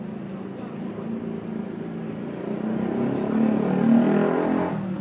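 A motor vehicle's engine running and growing louder as it comes close, loudest about four seconds in, then dropping away sharply near the end.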